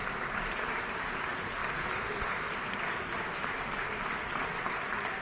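Steady applause from a crowd of legislators in the House chamber.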